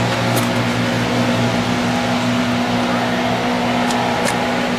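Steady mechanical hum, even in pitch, with a few faint clicks.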